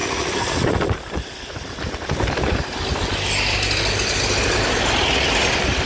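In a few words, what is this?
road traffic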